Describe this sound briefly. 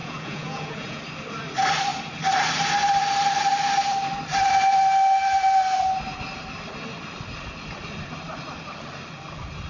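Steam whistle on the steam narrowboat President: several short toots, a burst of hissing steam.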